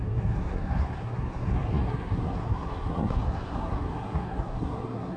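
Wind buffeting the microphone on an open boat on a lake: a steady low rumble with no distinct events.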